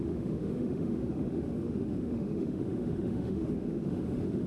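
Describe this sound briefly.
Steady cabin noise of a Boeing 737-800 in the climb: its CFM56-7B jet engines and the airflow over the fuselage, heard from inside as an even low rush.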